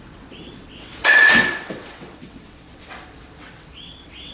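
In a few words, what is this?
baseball bat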